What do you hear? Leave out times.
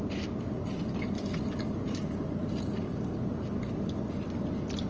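Caramilk Breakaway chocolate wafer bar being bitten and chewed, with scattered crisp crunches over a low steady hum.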